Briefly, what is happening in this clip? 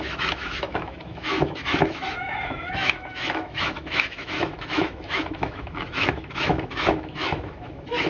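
Hand scrub brush scrubbing a wet, soapy fabric backpack in a basin of water.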